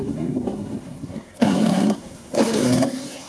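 Cordless drill driving a screw into a wooden deck in two short bursts, about one and two seconds in, over a low background of river water and wind.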